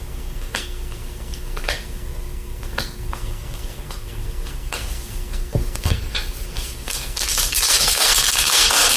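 Trading cards slid off a stack one at a time, a soft snap about once a second. A thump comes about five and a half seconds in. Near the end there is a louder, crackling rustle of a trading-card pack's wrapper being torn open.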